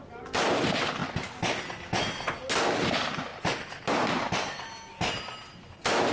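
AR-15 rifle with a Bison Armory 6.8 SPC upper fired four times in slow semi-automatic fire, shots about one and a half to two seconds apart, each report ringing on briefly. A few fainter sharp reports fall between the loud shots.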